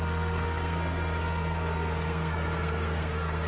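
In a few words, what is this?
race car engine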